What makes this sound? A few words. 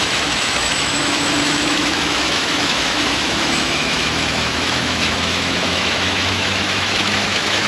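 fountain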